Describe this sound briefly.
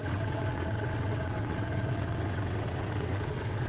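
Honda Transalp XL600V's V-twin engine running as the motorcycle is ridden, heard from a camera mounted on the bike.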